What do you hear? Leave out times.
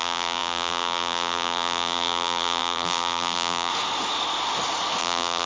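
RENFE class 354 diesel locomotive hauling a Talgo Pendular train as it approaches and passes close by.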